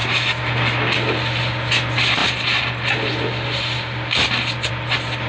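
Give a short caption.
Gas torch working a sheet-metal patch on a car body panel.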